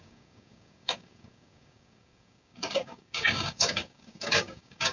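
Irregular light taps and clicks: single ones at the start and about a second in, then a quick cluster of taps from about three to five seconds in, and one more near the end.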